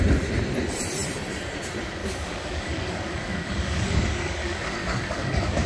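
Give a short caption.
Mixed freight train's cars rolling past close by: steady rumble of steel wheels on the rails.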